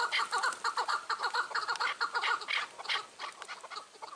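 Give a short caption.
Chukar partridge calls.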